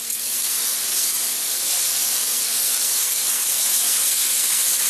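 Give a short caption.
A water jet from a spray wand hisses steadily against the fins of an ATV radiator, rinsing off coil cleaner and wheel acid.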